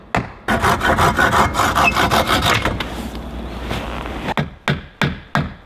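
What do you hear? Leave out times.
Hand saw cutting into a wooden pole rail to start a notch.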